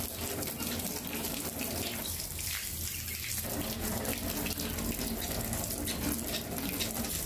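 Garden hose stream spraying onto a car's freshly waxed front fender and tyre, water splashing off the paint and onto the ground in a steady hiss.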